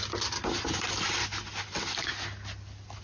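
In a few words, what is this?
paper handling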